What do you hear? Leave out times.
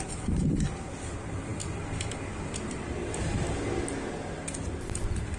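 Hands and a screwdriver working wires into a ceiling fan's terminal block: scattered small clicks, clinks and rustles of wire handling.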